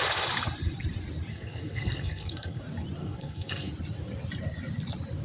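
Cast net slapping down onto shallow floodwater: a loud splash that lasts about a second. After it, quieter drips and small splashes of water.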